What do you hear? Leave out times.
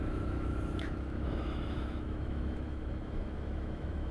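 Motorcycle engine under way.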